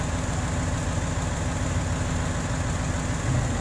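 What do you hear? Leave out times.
Boom truck's diesel engine running steadily at idle while the truck-mounted crane is worked.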